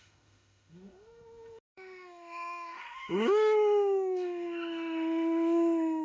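A cat's long, drawn-out yowls. A short rising meow comes about half a second in, then a steady held yowl. About three seconds in, a louder call sweeps up and is held for some three seconds, sinking slightly in pitch, and another yowl begins near the end.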